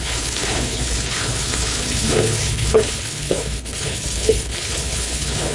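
A spoon stirring a pot of gumbo on a hot plate, with a steady sizzle of the food cooking and a few short knocks of the spoon against the pot, the sharpest about three seconds in.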